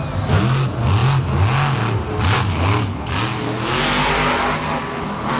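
Monster truck's supercharged V8 revving in quick throttle blips, its pitch swooping up and down two or three times a second. Around three and a half seconds in it holds a longer burst at full throttle.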